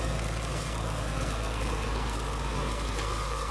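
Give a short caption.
John Deere 4440 tractor's six-cylinder diesel engine running steadily as it pulls a large chaser bin across stubble.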